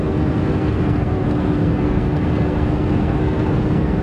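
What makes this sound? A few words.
engine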